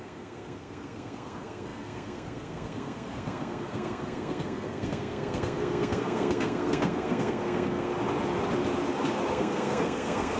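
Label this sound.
train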